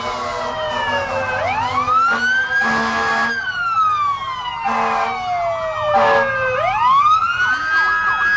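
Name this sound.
fire truck siren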